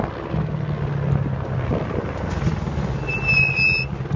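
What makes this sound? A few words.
UTV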